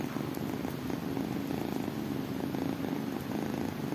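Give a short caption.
Kitten purring, a steady low rumble.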